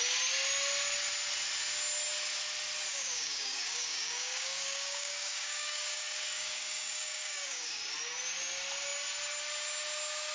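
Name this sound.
biscuit joiner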